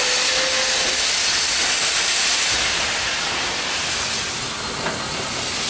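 Steady hiss of steam escaping from a South African Railways Class 15F steam locomotive that is in steam at full working pressure.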